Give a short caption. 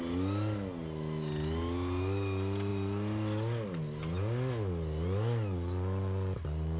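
A four-wheel drive's engine revving up and down over and over under the throttle, as when working a vehicle over off-road terrain.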